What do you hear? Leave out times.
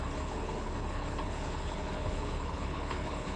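Steady city street traffic noise.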